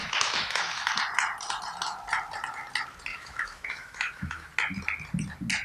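Audience applause in an auditorium, starting at once and thinning out over about three seconds into scattered claps.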